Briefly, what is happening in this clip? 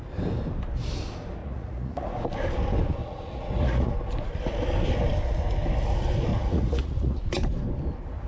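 Stunt scooter wheels rolling over concrete in a steady rumble, broken by frequent sharp clacks of the deck and wheels knocking against the ground.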